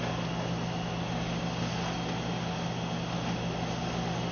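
Steady low hum with an even hiss over it, level throughout and without any clicks or knocks: kitchen background hum, such as a fan or a burner.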